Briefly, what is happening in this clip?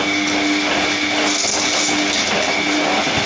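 A machine running, with a steady high whine and a low hum that pulses on and off at an even pace.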